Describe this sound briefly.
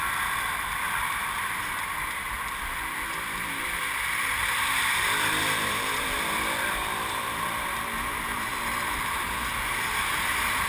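Steady wind rush on the microphone of a bicycle-mounted action camera while riding along a road, mixed with the engines of passing motorcycles and cars.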